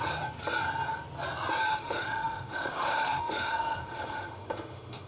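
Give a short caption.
Steel ladle stirring milk in a stainless steel pot, scraping and clinking against the metal so that the pot rings with each stroke.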